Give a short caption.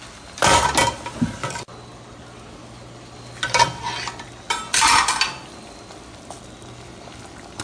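Metal cookware clanking: a wire-mesh strainer and a copper pot lid knock against a stainless pot of boiling water. There are several separate sharp clanks.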